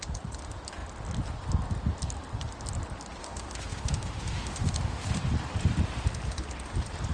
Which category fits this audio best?
Soundscapes > Urban